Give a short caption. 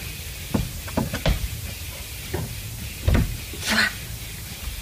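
Sparse, quiet knocks and scuffs of a climber's shoes and hands on plastic bouldering holds and the wall, at irregular moments.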